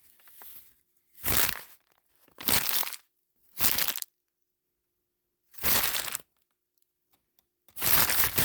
Sound effects > Objects / House appliances
Paper crumpling
Crumpling paper with hands